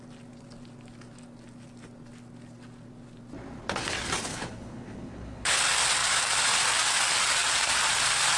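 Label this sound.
frying food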